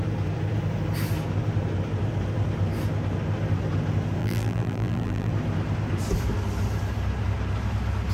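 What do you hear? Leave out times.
Semi-truck diesel engine idling steadily.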